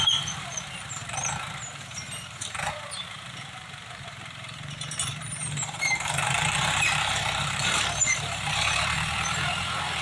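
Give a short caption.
Diesel farm tractor engine running steadily as it pulls a disc plough through the soil.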